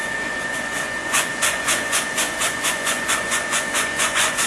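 Copper pipe being scrubbed clean by hand to prepare it for soldering: a faint, quick scratching rub, about six strokes a second, starting about a second in.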